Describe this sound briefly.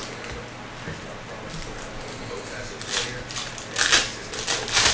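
Stiff chrome-finish trading cards being flipped off a stack one by one: short crisp swishes and clicks as card edges slide and snap against each other, coming at irregular intervals.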